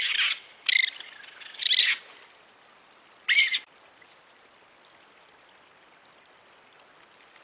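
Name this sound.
animal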